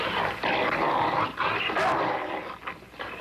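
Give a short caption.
A war dog growling as it attacks and tears at a coat, which it was trained to attack on sight.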